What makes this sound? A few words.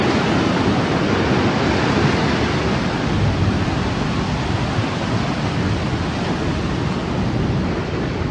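ocean waves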